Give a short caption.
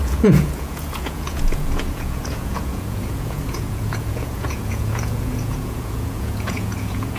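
Close-miked chewing of a mouthful of chili-cheese-covered spicy fried chicken sandwich: soft wet mouth sounds with many small clicks.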